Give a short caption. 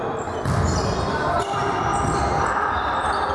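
Volleyball being served and played in a reverberant sports hall.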